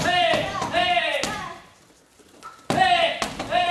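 Taekwondo kicks slapping into a freestanding heavy bag, each group of kicks with loud shouted kihaps: one burst at the start and a second about three seconds in.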